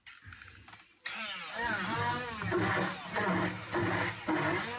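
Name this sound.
stick blender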